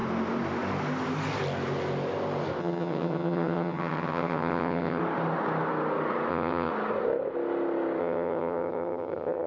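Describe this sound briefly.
Several different cars' engines and exhausts accelerating hard through a concrete road tunnel, one after another, each note climbing and falling back at the gear changes.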